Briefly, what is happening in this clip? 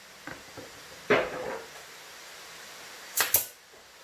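Pneumatic brad nailer driving F-type nails into a plywood speaker cabinet: six sharp double-snap shots in two groups of three. Softer knocks of the wooden panels come between them.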